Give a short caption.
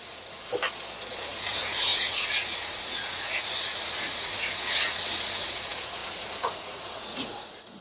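Sliced onions sizzling in hot canola oil in a frying pan.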